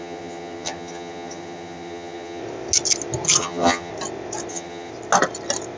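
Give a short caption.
Smith & Wesson Model 1 steel handcuffs clicking and clacking as they are handled and worked off the wrist. A few faint clicks come first.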